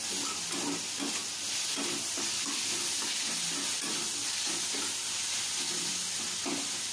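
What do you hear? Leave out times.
Sliced onions and green capsicum sizzling in oil in a metal wok, with a metal spatula scraping and clacking against the pan as they are stirred.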